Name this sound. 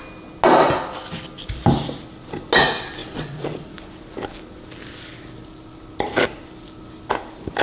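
mortar and pestle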